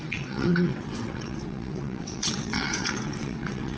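A person chewing food quietly, with soft mouth sounds, a brief hum near the start and a few small clicks.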